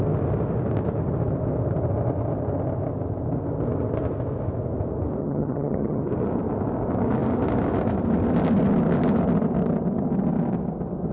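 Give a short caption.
Long March 4C rocket engines firing through liftoff and climb-out: a steady, loud, deep rumble. It swells a little louder and lower.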